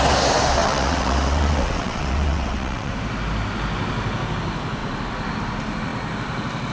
leipzig lindenau, demmeringstraße, genau vor dem d21
die kreuzung vor dem d21 in der demmeringstraße um die mittagszeit. autos, straßenbahnen, radfahrer als urbane tongeber.
Leipzig, Deutschland, 1 September 2011